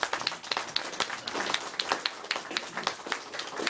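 Audience applauding: many hands clapping.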